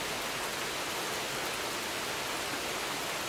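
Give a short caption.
Steady rain falling: an even, unbroken hiss at a constant level.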